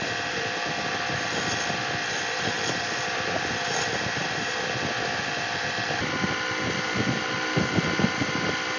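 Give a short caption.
Wood lathe running with a steady motor hum while a hand-held chisel scrapes and cuts the spinning wood in short, irregular strokes.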